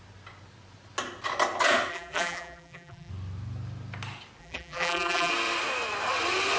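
A few light metal clanks from parts being handled, then a cordless drill runs for about two seconds, its speed wavering as the bit is worked into the saw's steel front rail.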